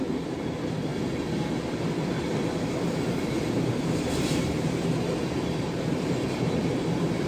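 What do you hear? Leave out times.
A freight train of tank cars rolling past at close range: a steady rumble of steel wheels on rail, with clusters of rhythmic clacks as the trucks cross rail joints.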